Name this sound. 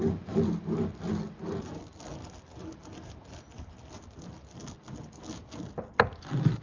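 laminating roller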